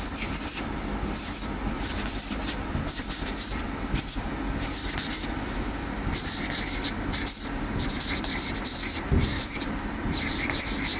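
Handwriting: a dozen or so short, scratchy pen strokes in quick bursts with brief pauses between them, as words are written out.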